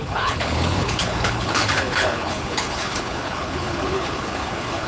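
Street-food stall cooking: sharp metal clanks of ladles and spatulas against pots and woks, loudest in the first half-second and again about one to two seconds in, over a steady background hum and people's voices.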